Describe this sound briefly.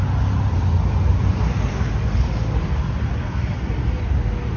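City street ambience of road traffic.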